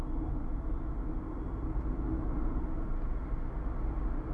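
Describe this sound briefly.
Cabin noise in an electric ORA Good Cat 500 Ultra under full acceleration from a standstill to 100 km/h in Eco mode. Road and tyre rumble grows steadily louder as speed builds, with a faint rising whine from the front electric motor.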